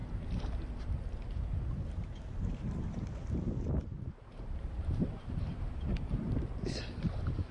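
Gusty wind from an approaching typhoon buffeting the microphone as a heavy low rumble, with short splashy noises now and then.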